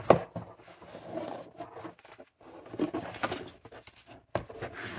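Paper packaging rustling and crinkling as items are unpacked from a box, in short irregular bursts, with a sharp click a little under half a second in.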